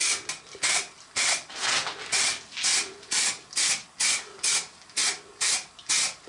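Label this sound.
spray can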